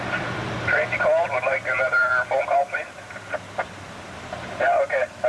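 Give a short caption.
A vehicle engine running steadily.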